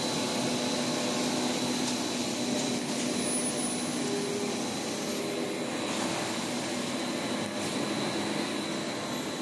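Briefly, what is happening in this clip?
PP honeycomb board extrusion line running: a steady mechanical hum and hiss of motors and blowers, with a thin constant high whine over it.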